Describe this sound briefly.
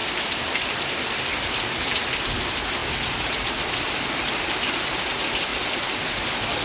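Heavy rain falling steadily: a dense, even hiss of countless drops with a fine patter.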